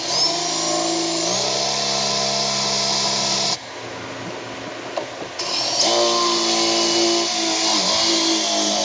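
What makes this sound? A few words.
drill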